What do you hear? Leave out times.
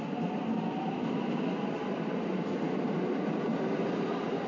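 JR West 521 series electric multiple unit departing and accelerating past on the platform track. Its traction motors whine, with several tones rising in pitch, over the rumble and clatter of the wheels.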